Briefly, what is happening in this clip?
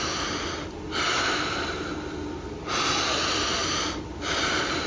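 Bhastrika pranayama (bellows breath): a man breathing forcefully in and out through the nose in a steady rhythm.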